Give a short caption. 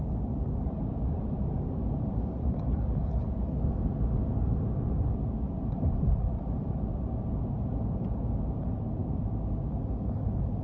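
Steady road and engine noise inside a moving car's cabin.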